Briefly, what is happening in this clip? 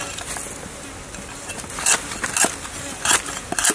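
Cleaver chopping on a wooden chopping board, slicing through lemongrass stalks.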